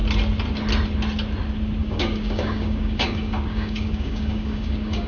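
Scattered light ticks and clicks from a rosy-faced lovebird climbing over a wire birdcage, the sharpest two about one and a half and two and a half seconds in, over a steady low hum.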